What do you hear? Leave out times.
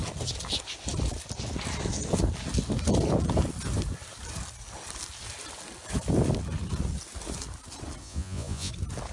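Footsteps crunching through dry grass and sagebrush at an irregular pace, with brush rustling against clothing. A low rumble sits on the phone's microphone throughout.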